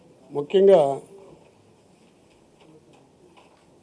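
A man's voice at a microphone: one short utterance with a falling pitch about half a second in, then a pause with only faint room tone.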